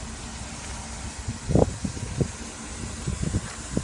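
Steady low rumble of wind on a handheld phone microphone, with a few short, soft low thumps from handling and footsteps as the camera is carried along the vehicle, mostly in the second half.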